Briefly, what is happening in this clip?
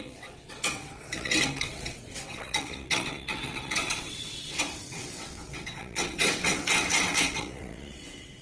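Metal clicks and clinks of a Thompson surgical retractor frame and its clamps as a Richardson retractor blade is fitted and adjusted. The clicks come irregularly.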